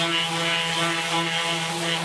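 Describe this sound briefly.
Titan Capspray HVLP turbine paint sprayer running with a steady whine and a hiss of air and paint from the spray gun.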